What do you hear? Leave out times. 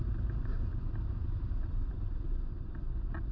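Kawasaki Versys-X 300 parallel-twin engine running steadily as the motorcycle rides a dirt trail, under a heavy low rumble of road and wind noise.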